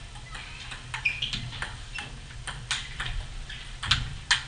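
Table tennis ball clicking back and forth off the paddles and the table in a fast rally, sharp ticks about two or three a second, over a low steady hum.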